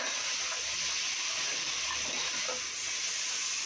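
Onion-tomato masala sizzling in hot oil in a pressure cooker while a spatula stirs it, with a few soft scrapes against the pot.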